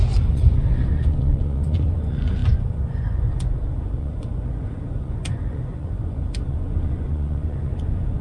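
Steady low rumble of a car driving, heard from inside the cabin, with a few faint, scattered clicks.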